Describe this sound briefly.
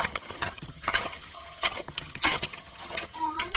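Steel shovel scraping into dry stony soil and tossing earth and stones onto a pile, a continual run of scrapes with gravel rattling and clinking.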